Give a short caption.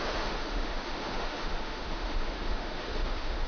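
Steady rushing water of a mountain stream at a natural pool, with wind gusting on the microphone.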